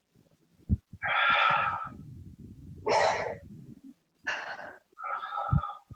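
A man breathing out heavily in about five short breaths and sighs, the effort of pressing his shoulder blade onto a mobility ball. There are two soft low thumps, one about half a second in and one near the end.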